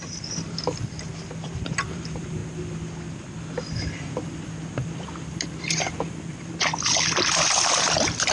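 A hooked speckled trout thrashing and splashing at the water's surface beside a kayak, a loud splashing burst of about two seconds that starts around seven seconds in. Before it, light water sloshing with a few small clicks.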